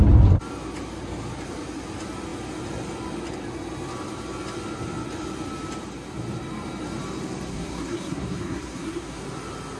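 Mimaki TS100-1600 wide-format sublimation printer running a print job, a steady mechanical whir with a faint whine that comes and goes as it prints. It opens with a brief moment of louder road noise inside a moving van, which cuts off under half a second in.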